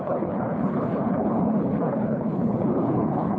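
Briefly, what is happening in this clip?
Jet engine noise from the Red Arrows' formation of BAE Hawk jets flying their display overhead.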